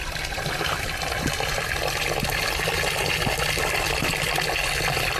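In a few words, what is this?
stream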